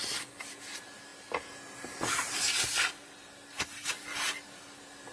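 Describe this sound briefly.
Numatic Hetty canister vacuum cleaner running with a steady motor hum, broken by irregular short, loud bursts as its metal wand nozzle sucks up debris and scrapes against the table and toy parts.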